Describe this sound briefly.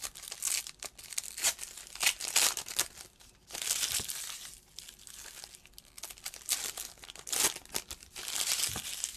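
Foil trading-card pack wrappers being torn open and crinkled by hand, in irregular bursts of crackling.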